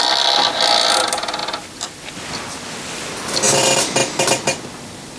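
Sony RCD-W100 CD drive mechanism trying to start a disc: a whirring burst of about a second and a half as the spindle motor spins the disc up, then a shorter burst of rapid mechanical ticking near four seconds in. The drive then comes back with nothing, so the disc is not read.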